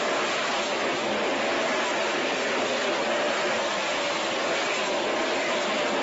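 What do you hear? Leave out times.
A field of NASCAR Cup stock cars running at race speed, their V8 engines a loud, continuous wall of engine noise with a faint wavering engine note as the pack circulates the track.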